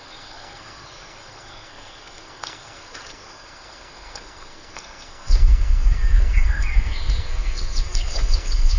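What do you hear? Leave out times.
Forest ambience: scattered bird calls and chirps over a steady high insect drone.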